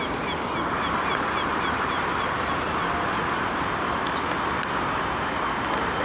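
Outdoor ambience: a steady hiss of traffic, with a small bird repeating short high chirps, about three a second, through the first half. Two sharp clicks cut through it, a faint one just over a second in and a louder one near five seconds.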